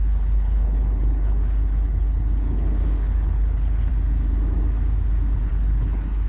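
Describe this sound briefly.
Fishing boat's engine running steadily under way, a deep, even rumble with water rushing along the hull.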